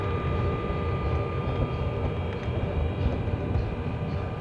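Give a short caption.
Gauge 0 model train running on the layout track: a continuous low rumble of wheels on rails, with a steady high whine through it.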